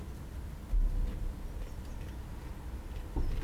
This is the sound of the black Hebridean sheep rams kept at Rayrigg Hall, eating hay out of their trough and clanging their horns on the metal as they do so. Hebridean sheep are small, hardy, and wild. They are one of the breeds closely related to the primitive, pre-domesticated wild sheep. Originally concentrated on St Kilda, (a Western archipelago 40 sea miles from Scotland's most westerly isles) The Black Hebridean sheep became a favourite park animal amongst the gentry of Cumbria, who favoured them for their hardiness and exotic, multi-horned appearance. Some of the rams appear to have six horns, and they are a beautiful, very dark brown/black colour. Their fleece is characterful and hardy, like the sheep. You can't record them whilst physically being present, as they are deeply suspicious of humans that aren't their shepherd, so to make this recording I buried my recorder in their hay.